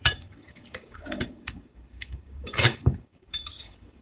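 Metal spatula scraping and clicking against a glass bowl while lifting out cut jelly cubes: a scatter of light clicks and scrapes, the loudest about three seconds in.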